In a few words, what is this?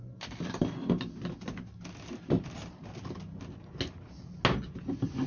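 cordless drill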